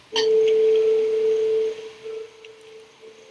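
A single steady pure tone starts about a third of a second in and holds loud for about a second and a half, then drops suddenly to a faint lingering ring as softer, lower tones come in near the end.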